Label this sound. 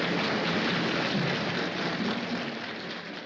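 applause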